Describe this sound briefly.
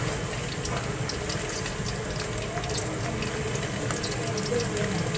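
Pot of clear mustard-greens soup simmering on a gas burner and stirred with a metal ladle.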